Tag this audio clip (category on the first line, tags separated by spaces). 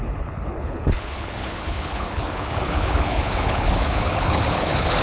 Soundscapes > Urban
bus passing